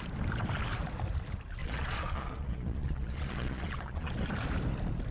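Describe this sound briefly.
Wind rumbling on the microphone of a GoPro action camera mounted on a kayak's bow, with irregular splashing of river water from paddling.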